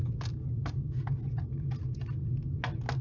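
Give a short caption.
Plastic snap clips of a Lenovo T14 Gen 3 laptop's bottom cover popping loose as a plastic pry tool works along the edge: a series of sharp clicks and snaps.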